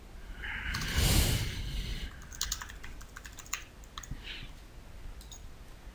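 Typing on a computer keyboard: scattered keystrokes as a line of text is typed. A short rush of noise comes about a second in.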